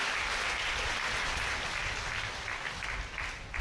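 Audience applause dying away, thinning to a few scattered single claps near the end.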